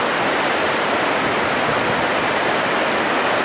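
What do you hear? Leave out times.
Glacial meltwater river rushing along the foot of the glacier's ice face: a steady, even rush of water.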